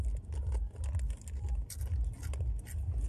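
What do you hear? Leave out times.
Snack eating: scattered crunches of rolled tortilla chips and popcorn, and the rustle of a snack bag, over a low pulsing rumble.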